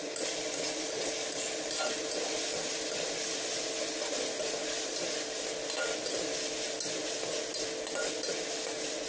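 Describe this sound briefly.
Sliced meat sizzling in oil as it stir-fries in a wok, with a spatula scraping and clicking against the pan now and then.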